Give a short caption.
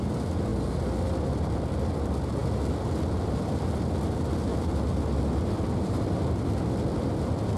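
Heavy rain hitting the roof and windshield of a moving car, heard from inside the cabin as a steady rush mixed with tyre and road noise.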